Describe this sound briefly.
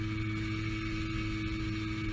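Hercules K50 RL moped's 50 cc two-stroke single-cylinder engine running at steady high revs under way, heard from the rider's seat over a hiss of wind and road noise.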